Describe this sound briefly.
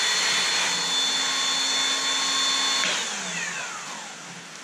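Milwaukee magnetic drill running under load as it drills steel plate.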